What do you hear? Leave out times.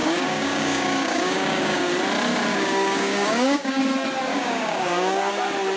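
The 1979 Renault RS10's 1.5-litre twin-turbo Gordini-Renault V6 is being revved with the car standing still. The revs sag and climb back up several times.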